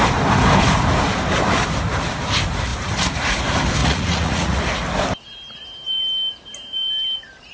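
Lava fountaining from an erupting fissure vent on Kīlauea's lower East Rift Zone: a loud, continuous rushing noise broken by many sharp pops and bursts. About five seconds in it cuts off to a much quieter background with a high tone sounding in short pulses about once a second and short chirps.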